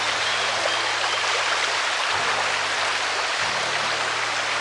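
Fast-flowing, clear forest stream rushing steadily over its rocky bed.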